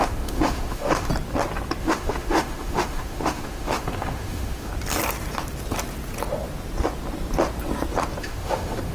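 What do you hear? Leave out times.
Close-miked eating of fresh napa cabbage kimchi (geotjeori), with many small wet crunches as it is chewed.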